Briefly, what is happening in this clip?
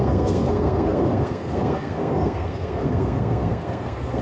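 City tram running along street rails close by.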